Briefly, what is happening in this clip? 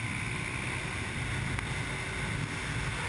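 Sport motorcycle engine running at track speed from an onboard camera, its pitch rising and falling with the throttle, under heavy wind rush on the microphone.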